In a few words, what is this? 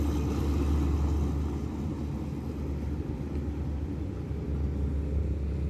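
diesel train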